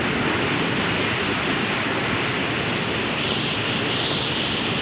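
Steady rush of fast-flowing floodwater, with wind buffeting the microphone; the hiss swells a little about three and a half seconds in.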